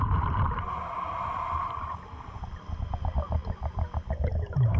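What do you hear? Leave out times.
A scuba diver breathing underwater through a regulator.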